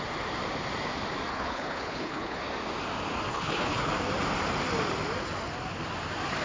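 Sea surf breaking and washing on a beach: a steady rush of noise that swells a little about halfway through, with wind on the microphone.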